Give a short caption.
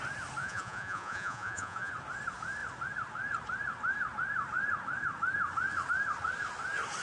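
Emergency vehicle siren in yelp mode.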